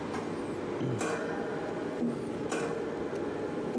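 Two sharp metallic knocks, about a second in and near three seconds, over a steady hum. They come as the graphite heater carrying the wafer is slid into the epitaxy reactor and the reactor is shut.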